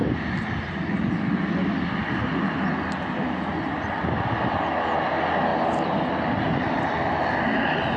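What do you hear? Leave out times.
Airbus A320 airliner's jet engines heard from a distance on final approach, a steady whine and rush.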